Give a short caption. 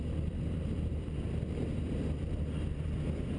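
Motorcycle engine running at steady town speed, heard from the bike itself with road and wind noise.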